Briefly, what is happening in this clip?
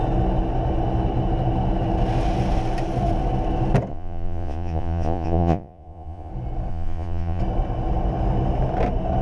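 Air Tractor 802 turboprop engine and propeller droning steadily, heard from inside the cockpit.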